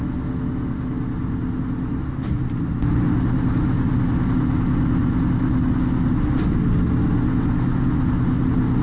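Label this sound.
engine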